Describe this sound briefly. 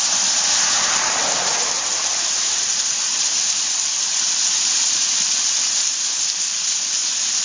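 Snowmelt waterfall pouring down a rock face and splashing onto the stones below, a steady hissing splash.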